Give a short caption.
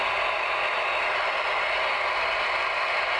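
Steady hiss of open-squelch receiver static from the speaker of a Ranger RCI-2970N2 ten-meter radio.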